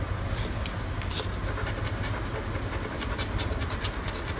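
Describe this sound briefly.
A coin scratching the coating off a lottery scratch-off ticket.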